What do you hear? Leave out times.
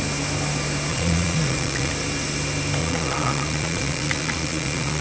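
Steady hum of a projector's cooling fan, with faint scattered clicks of remote-control buttons being pressed.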